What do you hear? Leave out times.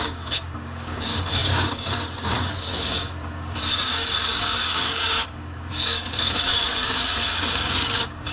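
A hand-held turning gouge cutting a spinning block of wood on a lathe: a steady scraping hiss of shavings peeling off, broken several times by short pauses where the tool comes off the wood. A steady low hum from the lathe runs underneath.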